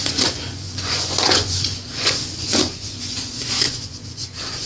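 A hairbrush dragged through long, freshly straightened hair: a string of faint, short brushing swishes, roughly one every half second.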